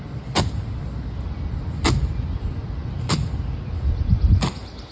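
A leafy tree branch loaded with paint swished and slapped against a stretched canvas four times, about once every second and a quarter, over a steady low rumble.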